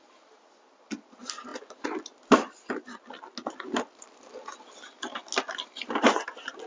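A screwdriver prying heavy metal staples out of the top of a cardboard box: irregular scraping and clicking that starts about a second in, with a few sharper snaps.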